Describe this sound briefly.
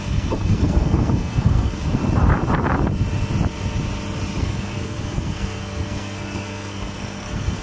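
Diesel engines of a tracked Claas combine harvester and a Mahindra Arjun Novo tractor running steadily, with several louder surges along the way as the combine is driven onto the tractor's trailer.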